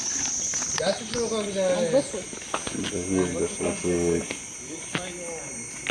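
A steady, high-pitched insect buzz runs under indistinct voices talking, with a few light clicks.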